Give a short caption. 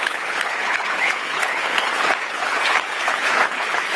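Large audience applauding steadily: dense clapping from many hands at once.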